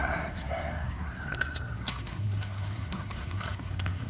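A rooster crows once: one long call that falls away at its end, about two seconds in. Then come crisp, irregular crunches as a thin arrowroot cracker is bitten and chewed.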